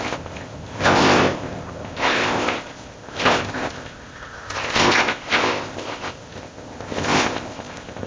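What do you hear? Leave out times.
Weathered Shelterlogic tarp cover dragged over its metal tube frame in a series of tugs.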